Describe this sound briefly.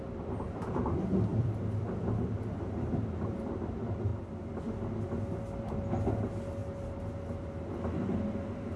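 Running sound of a Keikyu 600 series electric train with Mitsubishi GTO-VVVF traction equipment.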